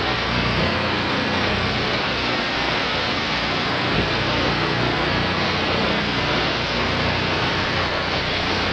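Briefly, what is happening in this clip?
Steady loud hiss of static from an analog satellite TV receiver's audio on a channel with no usable signal.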